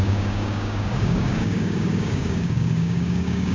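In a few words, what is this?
car engine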